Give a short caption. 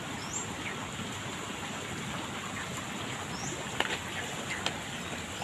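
Steady rain falling on water, leaves and pavement, making an even hiss.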